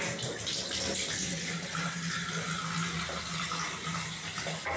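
Steady rush of running water with a low steady hum under it; a short knock near the end.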